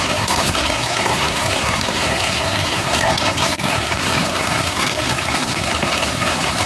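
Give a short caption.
Pasta in a thick milky cheese sauce simmering in a pot on the stove.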